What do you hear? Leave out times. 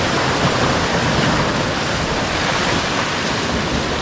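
Sea swell surging and breaking against a rocky shoreline, the wash swelling and easing, with wind rumbling on the microphone.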